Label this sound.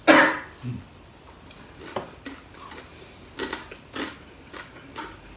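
cough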